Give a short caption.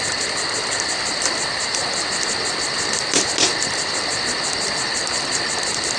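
A steady chorus of night-singing insects, crickets, with a high even trill.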